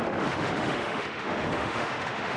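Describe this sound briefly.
Wind buffeting the microphone of a paraglider pilot's camera in flight: a steady rush of airflow with no let-up.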